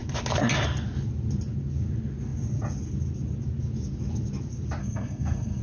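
Leather lace being handled and pulled back through a baseball glove's web to undo a twisted section: soft scrapes and rubs of leather on leather, with one louder short scrape about half a second in and a few faint clicks later, over a low steady hum.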